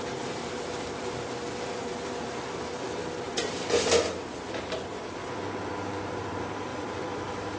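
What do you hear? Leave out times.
A spoon stirring diced potatoes in a steel frying pan, knocking against the pan in a few sharp clinks.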